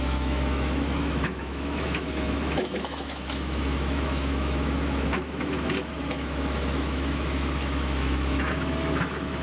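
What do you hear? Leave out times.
Volvo EC140B excavator running steadily under working load, with repeated metallic clanks and scraping as its bucket and thumb drag and roll up old chain-link fencing.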